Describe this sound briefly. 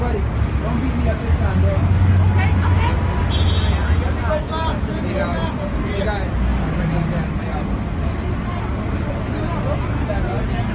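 Busy city street.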